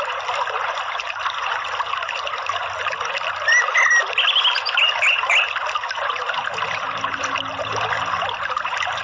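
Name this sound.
water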